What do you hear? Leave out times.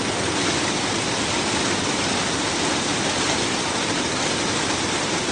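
Heavy rain in a rainstorm, a loud, even hiss.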